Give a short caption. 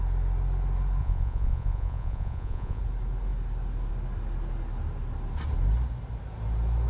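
Lorry cab interior: the diesel engine and road noise rumble steadily as the truck rolls along.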